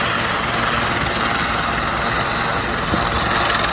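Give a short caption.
Medical helicopter's turbine engines and rotors running steadily while it sits on the helipad.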